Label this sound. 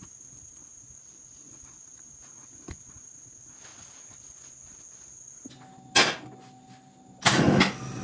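frying pan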